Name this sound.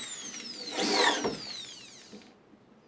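electric drill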